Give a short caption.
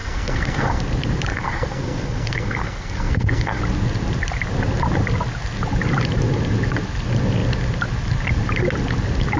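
Muffled underwater water noise picked up through a point-and-shoot camera sealed in a soft plastic underwater bag: a steady low rumble and slosh with many scattered short clicks and crackles.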